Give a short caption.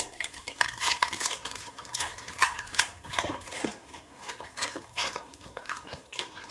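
Golden retriever biting and chewing a piece of raw cucumber.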